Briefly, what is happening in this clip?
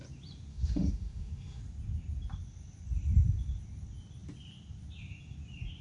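Outdoor ambience: wind buffeting the microphone in gusts, with birds chirping and a steady high tone.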